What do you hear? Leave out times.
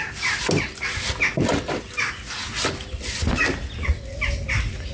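Chicken clucking in short, repeated calls while being washed by hand in a basin of water, with a few sharp splashes among them.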